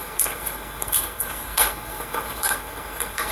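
Clicks and taps from a U-shaped phone holder being fitted onto a Weifeng WT3110A tripod head by hand: about half a dozen sharp, irregular clicks, the loudest a little under two seconds in.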